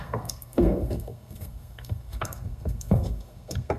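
Scattered light clicks and taps of needle-nose pliers and fingers on the chainsaw's metal and plastic parts while the spark plug wire is fitted, with one sharper knock about a second in.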